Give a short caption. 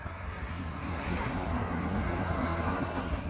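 A car passing by.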